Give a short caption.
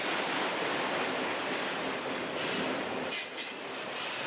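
Freight train cars rolling past on the rails, a steady clatter of wheels with some wheel squeal.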